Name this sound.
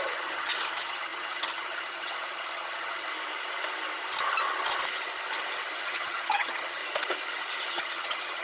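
sizzling pan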